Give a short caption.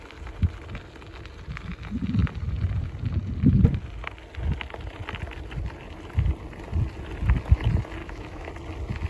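Folding-bike tyres crunching and crackling over a gravel track.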